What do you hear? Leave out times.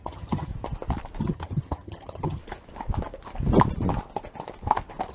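Horse hooves clip-clopping: a steady, continuous run of hoofbeats from a ridden horse on the move.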